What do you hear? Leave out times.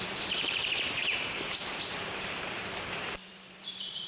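Small songbird calls over a steady outdoor background.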